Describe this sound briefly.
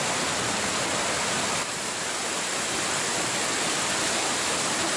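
Mountain stream water rushing and splashing over rocks.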